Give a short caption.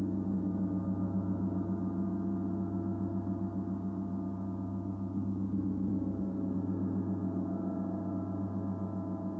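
A large Paiste gong played continuously with a soft felt mallet: a sustained low hum with a rapid, even wavering pulse.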